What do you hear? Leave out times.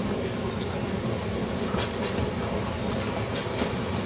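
Narrow-gauge steam freight train approaching.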